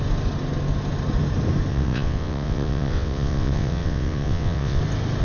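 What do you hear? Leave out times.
BMX bike ridden along a paved footpath, heard from the rider's camera.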